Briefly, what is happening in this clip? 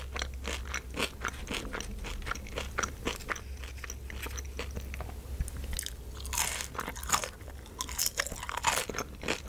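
Close-miked chewing and biting of ketchup-dipped french fries, with many small, irregular crunches throughout.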